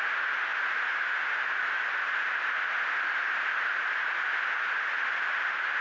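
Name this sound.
radio static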